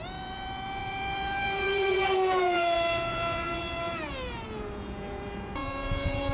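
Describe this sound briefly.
Small electric foam RC jet model (a 600 mm YF-23) in fast flight, its motor giving a high whine.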